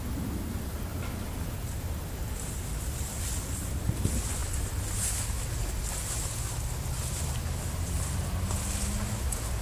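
Outdoor background: a steady low rumble, with a high hiss that swells and fades in patches from about two and a half seconds in.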